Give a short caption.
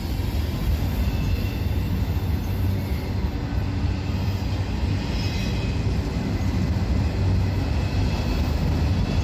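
Union Pacific manifest freight cars rolling past at track side with a steady heavy rumble and wheel clatter, and brief high wheel squeals now and then.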